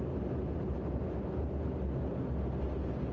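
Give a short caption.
Cabin sound of a DHC-8 Q400's Pratt & Whitney PW150A turboprop and six-blade propeller during the takeoff run: a steady engine and propeller drone.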